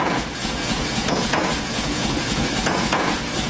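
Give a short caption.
Blacksmith's hand hammer striking hot iron through forging tools on an anvil, blow after blow in a fast, steady rhythm.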